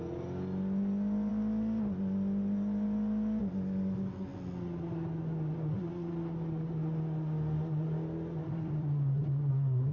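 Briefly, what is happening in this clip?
Crawford FL15 formula car's engine heard from the cockpit at speed on a track, revving up through the gears with a sudden pitch drop at each upshift.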